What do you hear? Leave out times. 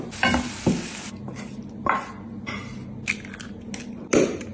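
Cooking sounds in quick cuts: knocks and clinks of bowls and utensils, chopping, and the stirring of cod mince, with a hiss between them.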